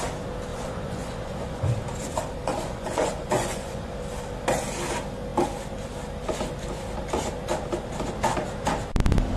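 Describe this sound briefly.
Wooden spatula scraping and stirring a dry, crumbly rice-flour, coconut and milk-powder mixture in a nonstick pan, in irregular short scrapes over a faint steady hum.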